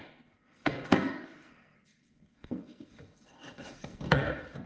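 Wrench and steel Kafer bars clanking as the bars' bolts are undone: several sharp metal knocks with some scraping between them.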